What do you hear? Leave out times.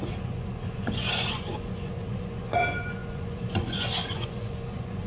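Kitchen handling sounds over a steady low hum.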